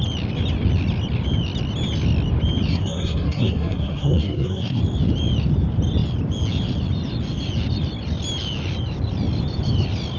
Island - Lake Jokulsárlon with floating icebergs and many seagulls around